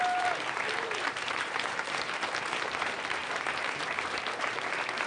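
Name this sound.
applause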